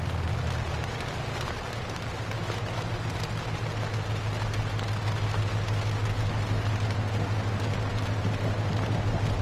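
Steady low drone of a diesel train engine, slightly louder in the second half, under a constant crackling hiss.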